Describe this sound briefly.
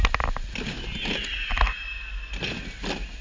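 A big crowd of schoolchildren performing a recycled mascletà, a mock firecracker barrage made by popping and striking balloons, plastic bottles and boxes.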